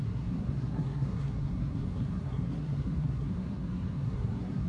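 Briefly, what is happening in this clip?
Steady low mechanical hum.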